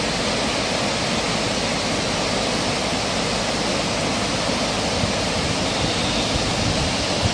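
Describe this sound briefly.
Hraunfossar's many small waterfalls, spring water spilling out of lava rock into a glacial river, making a steady rushing of water.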